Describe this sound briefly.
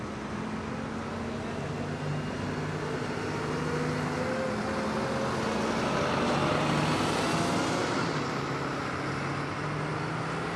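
Vintage diesel buses driving past one after another, their engines running steadily, one engine note rising as it pulls away.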